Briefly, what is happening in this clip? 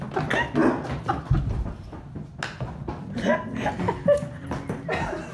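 A Vizsla wearing dog boots clattering and scuffing on a hardwood floor, with a few short high yips and whines.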